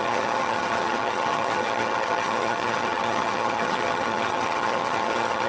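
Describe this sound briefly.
Steady mechanical hum and whir with several held tones, unchanging throughout.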